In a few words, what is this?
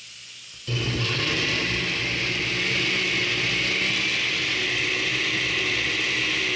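blender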